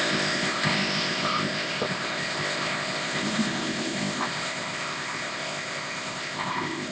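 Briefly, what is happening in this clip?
Steady rush of airflow around a glider in flight, heard from inside the cockpit.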